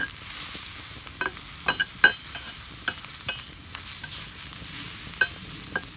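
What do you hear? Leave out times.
Sliced kielbasa sizzling in a hot cast iron skillet.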